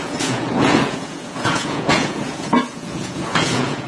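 Irregular heavy metal clanks and knocks, about six of them with short ringing tails, the sharpest about two and a half seconds in, as a red-hot iron block is handled on steel in a forge.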